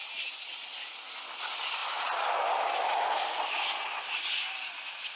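Flying fox flyout: a steady high-pitched chatter with short squeaky bursts about once a second. A broad rushing noise swells and fades in the middle, about one and a half to three and a half seconds in.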